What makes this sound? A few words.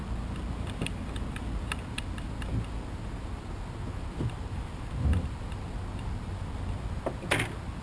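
mooring rope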